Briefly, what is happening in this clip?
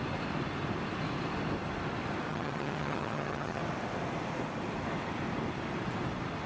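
A train running, a steady, even rumble of wheels and movement with no horn or distinct clicks.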